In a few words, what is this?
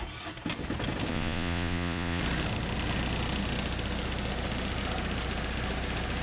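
diesel generator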